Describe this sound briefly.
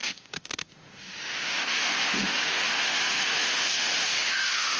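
A quick burst of about five sharp gunshot cracks.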